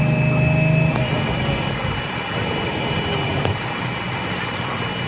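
Bus engine and drivetrain heard from inside the moving bus, with a steady high whine; the deep engine hum drops away about a second in, as if the driver eases off. A single sharp click about two-thirds of the way through.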